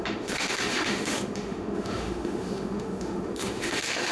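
Crunchy dried banana pieces from peanut butter and banana trail mix being chewed: two spells of crisp crackling crunches, one in the first second and a half and another about four seconds in, over a steady low background hum.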